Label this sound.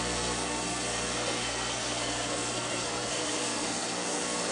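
belt sander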